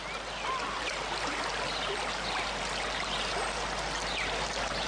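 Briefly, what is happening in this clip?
Running stream water fading in as a steady rushing, with small birds chirping over it in short curving calls.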